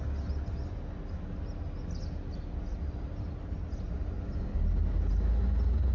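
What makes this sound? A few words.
wind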